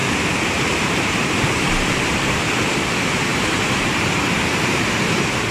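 Steady rush of fast-flowing mountain river water, an even hiss with no breaks.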